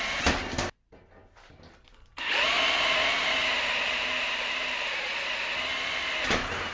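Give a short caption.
Electric drill boring through steel plate: a steady motor whine with the bit cutting.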